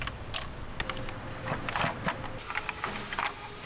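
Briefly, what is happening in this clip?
Irregular sharp clicks and plastic rattles as wiring connectors and clips are unfastened and the plastic intake manifold is lifted off a BMW B58 inline-six engine.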